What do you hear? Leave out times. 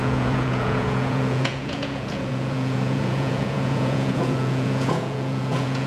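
Bobcat E16 mini excavator's diesel engine running steadily under hydraulic load as the boom and bucket work, with a few sharp knocks along the way.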